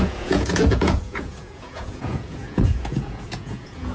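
Overhead deck hatch on a sailing catamaran being pulled shut and its latch handles turned: a few knocks and clicks, the loudest a little under three seconds in.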